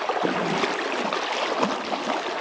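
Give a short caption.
River current running over a shallow riffle: a steady rushing wash of moving water.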